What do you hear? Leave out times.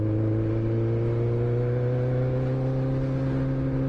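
2019 Kawasaki ZX-14R's inline-four engine and exhaust running at low cruising revs.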